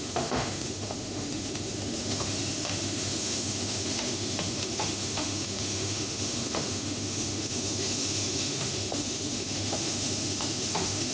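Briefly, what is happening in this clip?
Chicken strips, onion and bell peppers sizzling steadily in a nonstick frying pan while being stirred with a wooden spatula, which knocks and scrapes against the pan now and then.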